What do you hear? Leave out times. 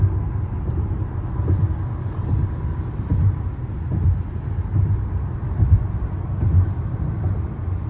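Road noise inside a car cabin at highway speed: a steady low rumble of tyres and engine, with a few brief knocks.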